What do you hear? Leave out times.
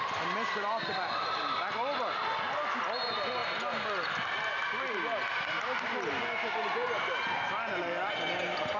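Basketball being dribbled and bouncing on a hardwood gym floor during play, under a steady mass of overlapping voices from players and spectators in a large hall.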